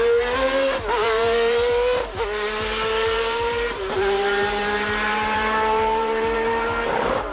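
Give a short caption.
Ferrari 333 SP's V12 engine heard onboard, accelerating hard through the gears.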